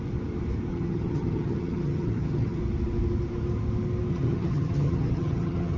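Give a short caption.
Diesel railcar running along the line, its engine note slowly climbing as it picks up speed.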